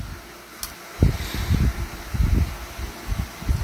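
Low, dull handling bumps and rumbles as a plastic model ship section is turned over in the hands, with a faint click about a second in.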